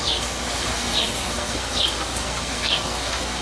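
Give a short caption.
Newborn Bedlington terrier puppy squeaking.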